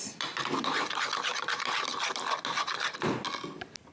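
Metal spoon stirring flour and water into a paste in a small bowl, scraping the sides and bottom in quick repeated strokes that die away about three seconds in.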